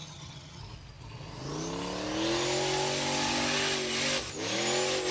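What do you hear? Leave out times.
Unlimited-class formula offroad buggy's engine revving hard in repeated surges on a steep dirt hill climb, its pitch rising and falling with each burst of throttle.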